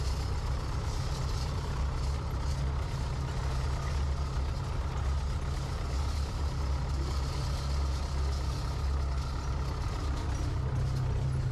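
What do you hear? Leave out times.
Farm tractor engine running steadily.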